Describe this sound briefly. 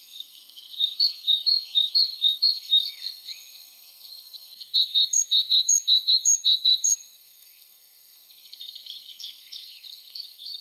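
Great tit singing.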